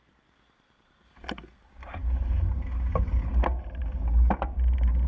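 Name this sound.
wind noise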